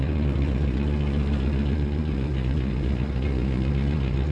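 Narrowboat's inboard diesel engine running steadily, heard from the stern deck.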